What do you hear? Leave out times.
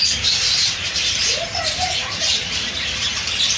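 Budgerigars chattering in a cage, a steady stream of rapid short high chirps.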